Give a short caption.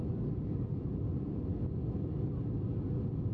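Steady low drone of engine and air noise inside an Airbus A320-232's passenger cabin in flight.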